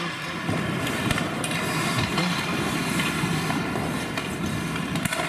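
Ice hockey play in an indoor rink: skate blades scraping the ice, with frequent sharp clacks and knocks from sticks, puck and the boards.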